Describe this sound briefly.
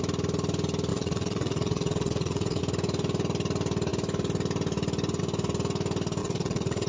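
Small fishing boat's engine running at a steady speed, a loud, even, rapid pulsing hum.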